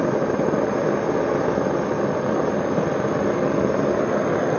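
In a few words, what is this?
forge burner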